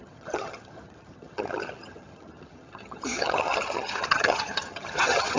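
Water splashing as a hooked bass thrashes at the surface near a small aluminium boat. It is faint and sparse at first and grows busier and louder about halfway through.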